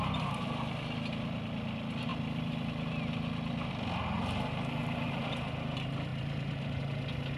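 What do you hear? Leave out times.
Kubota mini tractor's diesel engine running steadily under load while its rear-mounted implement works the soil between sugarcane rows.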